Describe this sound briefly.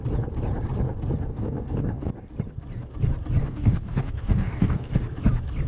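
Wind buffeting the microphone and water slapping against a small boat's hull on open sea.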